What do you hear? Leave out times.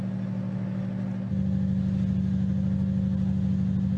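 Steady low drone of ship engines or generators on moored warships, its pitch and level shifting abruptly at each change of shot.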